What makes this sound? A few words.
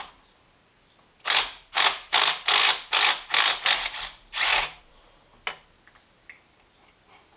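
ratchet wrench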